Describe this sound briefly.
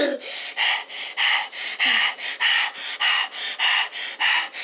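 A person panting hard close to the microphone, out of breath from burpees.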